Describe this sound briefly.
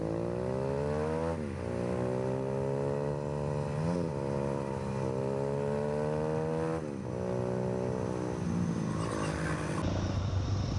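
Trail motorcycle engine running under way, its pitch rising and falling again and again as the throttle opens and closes, with several quick drops in revs, over a steady rush of road and wind noise.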